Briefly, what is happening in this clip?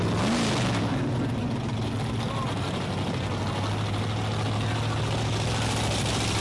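Drag-race car engines at high revs.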